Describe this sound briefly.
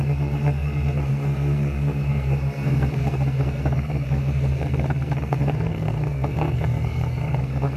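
Quadcopter's electric motors and propellers running in flight, heard from a camera on its frame.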